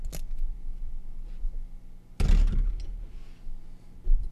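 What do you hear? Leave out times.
Small plastic Lego hinge bricks and clips clicking and tapping irregularly as they are handled and pressed together, with a few slightly longer rattles, over a faint steady hum.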